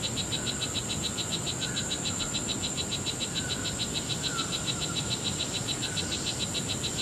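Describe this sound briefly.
Rainforest chorus of insects trilling steadily at a high pitch.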